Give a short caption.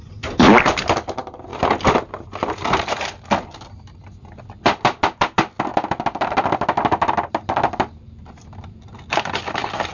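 Clear plastic blister packaging crackling and clicking as action figures are handled and pushed about in their moulded tray, with runs of rapid sharp clicks and occasional knocks.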